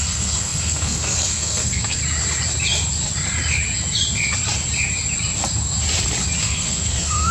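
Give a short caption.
Forest ambience: a steady high insect drone over a low hum, with scattered short bird chirps.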